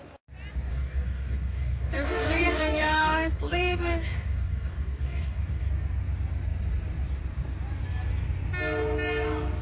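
Locomotive horn sounding two blasts about two seconds in and another near the end, over a steady deep rumble from the train.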